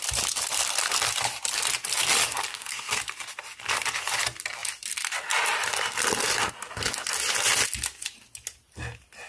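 Aluminium foil and a paper sandwich wrapper crinkling and tearing as hands peel them back from a döner kebab, a dense crackle of many small clicks that dies down about seven and a half seconds in.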